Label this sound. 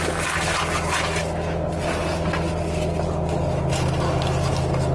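newspaper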